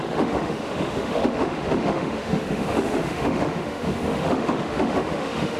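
Seibu 9000-series electric train running on the rails, its wheels clattering over rail joints and points in a steady run of clacks.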